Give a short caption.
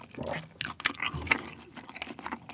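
Close-miked eating of pork belly kimchi stew: wet chewing and slurping of spoonfuls of broth, with the spoon scooping in the bowl.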